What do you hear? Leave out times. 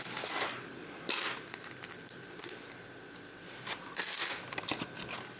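Loose plastic Lego pieces clattering and rattling on a table as hands rummage through them.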